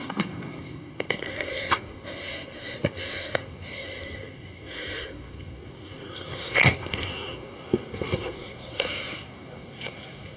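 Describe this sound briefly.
Plastic slime and putty tubs being handled on a carpet: scattered soft knocks and clicks.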